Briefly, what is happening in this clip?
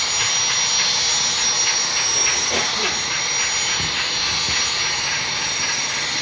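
Model train running on a layout: a steady whir of the locomotive and its cars rolling over the rails and through switches, with a steady high-pitched tone throughout.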